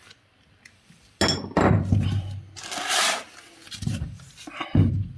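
Metal hand tools and compressor parts being handled on a wooden workbench: several sharp clinks and knocks with a short rustle in the middle, while a socket and ratchet are fitted to the compressor's clutch hub.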